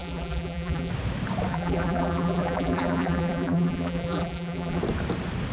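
A hooked largemouth bass splashing at the surface beside the boat, then swung dripping out of the water, with scattered splashes and clicks and one dull thump a little past the middle.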